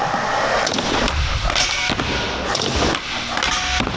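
Skateboard wheels rolling on a smooth concrete floor, with a series of sharp clacks as the board is popped and lands flip tricks, in a large indoor hall.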